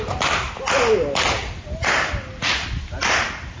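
Jab Jab masqueraders' long rope whips cracking: a run of sharp cracks, about eight in four seconds at roughly half-second intervals, with voices faint behind them.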